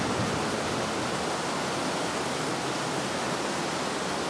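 Heavy thunderstorm rain pouring down, a steady even hiss with no let-up.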